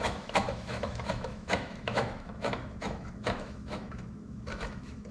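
Light scraping clicks, about two or three a second, as a rivet nut is screwed by hand onto the threaded mandrel of a hand nutsert (rivet-nut) tool; the clicks thin out in the second half.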